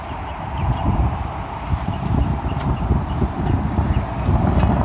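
Wind buffeting a phone microphone as a low, gusty rumble, with a few faint clicks of handling noise.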